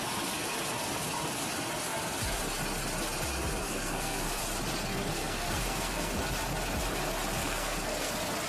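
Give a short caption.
Stone-crushing plant running.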